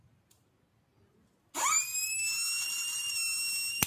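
Homemade self-excited boost inverter whining as its oscillator starts up: about two seconds in a tone sweeps quickly up into a steady high-pitched whine with overtones, which cuts off abruptly at the end.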